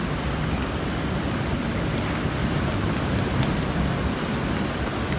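Flood-swollen creek rushing over and through two half-submerged corrugated metal culverts: a steady rush of fast-moving water.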